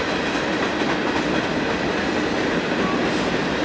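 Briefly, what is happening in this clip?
Freight cars of a long mixed freight train rolling past: a steady rumble and clatter of steel wheels on the rails.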